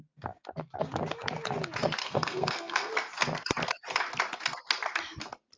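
Audience applauding: a run of clapping from many hands that starts about a second in and stops shortly before the end.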